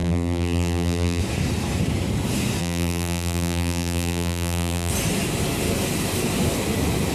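London Underground Central line train (1992 Stock) pulling into an underground platform. A steady low rumble of wheels on track, with a higher hiss of the wheels building from about half a second in and growing louder from about two and a half seconds in as the train runs alongside the platform.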